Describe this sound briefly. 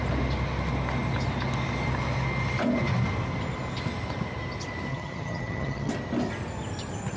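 Garbage truck's engine running steadily with a thin, steady whine, broken by four loud clunks spaced over the stretch.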